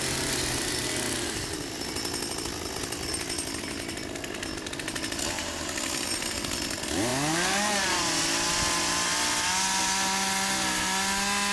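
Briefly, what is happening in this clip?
Small two-stroke gas chainsaw running at cutting revs while carving into a log, the engine note easing off and coming back between cuts.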